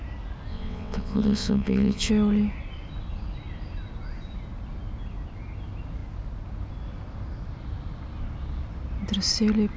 Mariborski otok, river Drava, tiny sand bay under old trees - few words, spoken out loud